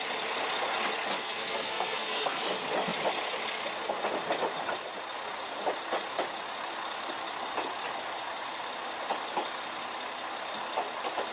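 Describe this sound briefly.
Ex-JNR diesel railcar running, heard through an open window: a steady mix of diesel engine and wheel-on-rail running noise.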